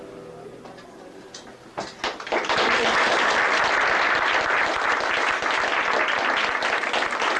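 The last guitar chord rings out and fades, then a few scattered claps about one and a half seconds in swell into full audience applause that holds strongly to the end.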